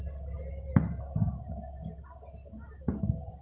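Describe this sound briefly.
Aerial fireworks shells bursting in the distance.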